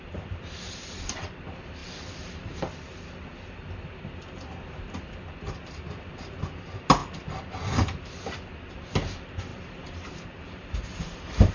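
Utility knife slitting the packing tape along the seam of a cardboard box, with faint rubbing and scraping. A few sharp knocks and taps of the box being handled come in the second half.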